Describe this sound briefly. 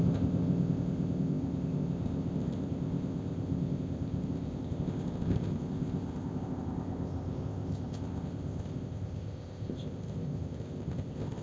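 Cabin sound of a PAZ 320405-04 city bus driving: the engine running with a steady low hum under tyre and road noise.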